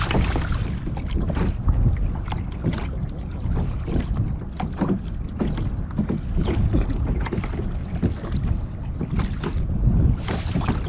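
Wind rumbling on the microphone, with small irregular splashes of water lapping against a kayak hull. The sound cuts out for an instant near the end.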